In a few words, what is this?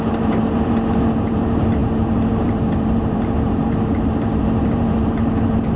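diesel locomotive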